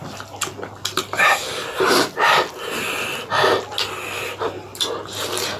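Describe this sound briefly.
Close-up mouth sounds of people eating by hand: wet chewing, biting and lip-smacking.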